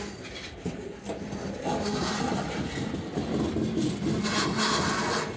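Freight train's covered hopper cars rolling past close by: steady wheel-on-rail noise with repeated clanks and knocks from the wheels and car bodies.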